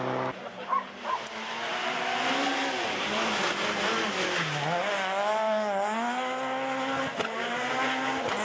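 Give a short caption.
Rally cars at full speed on a special stage, their engines revving hard, the pitch climbing and falling again and again with gear changes and lifts for corners.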